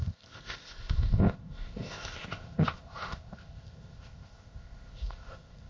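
Low rumbling noise on the camera microphone, with scattered light clicks and brief rustles of handling.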